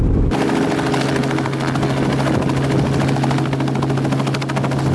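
Robinson R44 Raven II helicopter running on the ground, its main rotor turning with a fast, even chop over a steady engine drone. About half a second in, a muffled in-cabin rumble gives way abruptly to this outside sound.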